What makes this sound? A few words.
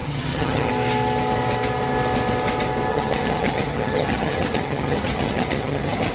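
passing train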